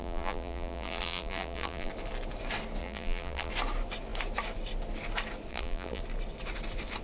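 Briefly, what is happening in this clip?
A thick foam pad being twisted and worked through a slot in the plastic housing half of a Makita CL001GZ cordless vacuum: scattered rustling and rubbing of foam on hard plastic, with many small clicks as the housing is handled.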